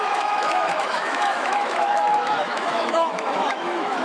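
Huge crowd of spectators shouting and cheering, many voices overlapping in a continuous din; a long held shout slides down and breaks off right at the start.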